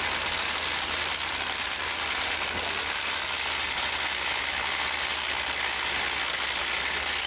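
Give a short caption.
Scale-model wood chipper running steadily, its cutter shredding branches and blowing a stream of chips into the trailer, with a constant loud rattling hiss over a low hum.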